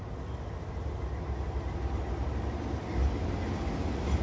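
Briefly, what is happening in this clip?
Freight train's diesel locomotives passing close on a bridge overhead.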